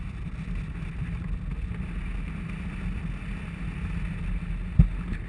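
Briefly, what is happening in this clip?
Touring motorcycle cruising at highway speed.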